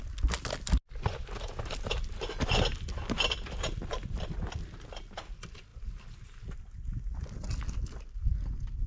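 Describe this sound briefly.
Footsteps crunching and scraping on loose stones and gravel as people walk down a rocky slope, irregular and close.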